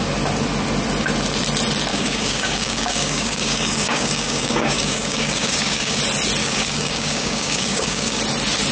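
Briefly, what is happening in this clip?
Chopped onion, ginger and garlic sizzling in oil in a nonstick frying pan while a wooden spatula stirs them, tapping and scraping against the pan.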